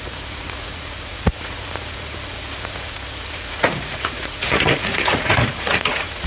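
Steady hiss and low hum of an early sound-film soundtrack. A single sharp crack comes about a second in, then a flurry of irregular knocks and thumps in the second half.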